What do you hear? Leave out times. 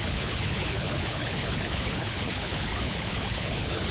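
Steady hiss, even across the whole range, with no distinct events.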